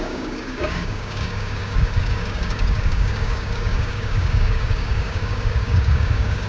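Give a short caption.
Automatic valve-lifter drilling and chamfering machine running.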